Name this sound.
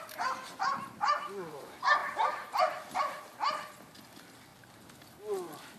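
dog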